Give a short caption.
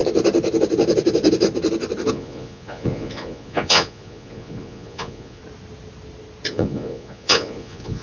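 Pencil shading on paper.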